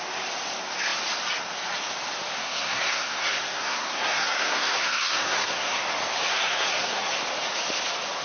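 Burning Iveco truck: the fire gives a steady rushing hiss with irregular crackles and pops, loudest about five seconds in.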